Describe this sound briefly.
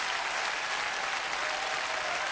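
Large audience in a theatre hall applauding steadily.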